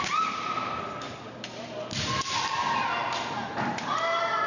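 Kendo bout: several sharp cracks of bamboo shinai strikes, mixed with long, drawn-out kiai shouts from the fighters.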